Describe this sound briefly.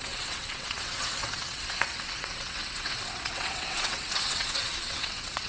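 Ground pork sausage sizzling steadily as it browns over high heat, with a few faint clicks.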